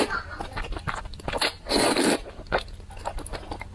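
Noodles slurped into the mouth twice, about two seconds apart, each slurp a long hiss, followed by wet chewing with small clicks and smacks.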